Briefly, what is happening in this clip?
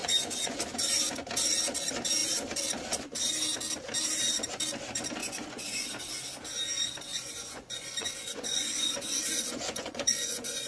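Okidata Pacemark 3410 dot-matrix impact printer printing its self-test page on tractor-fed continuous paper. The print head chatters steadily across the lines, with brief pauses now and then between passes.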